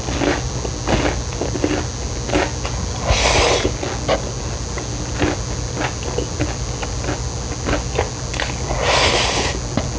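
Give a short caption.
A person eating Jjapaguri black-bean-sauce instant noodles with chopsticks, picked up by a close clip-on microphone.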